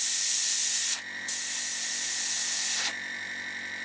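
Airbrush hissing as it sprays paint onto a miniature. The spray breaks briefly about a second in, weakens around three seconds and cuts off just before the end.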